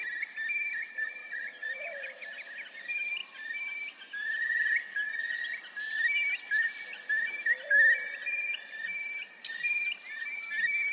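Wetland chorus of many calling animals: dense, rapidly repeated short chirps overlapping throughout, with a lower call that rises and falls twice, about one and a half and seven seconds in.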